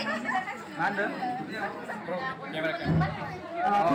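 Women's voices chattering in a lively exchange, in a large room. There is a low thump about three seconds in.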